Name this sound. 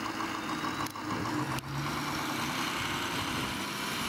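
rifle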